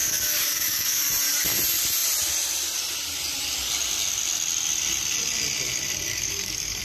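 Angle grinder with a cutting disc slicing through a steel threaded rod, loud for about two and a half seconds, then dropping to a quieter steady background noise for the rest.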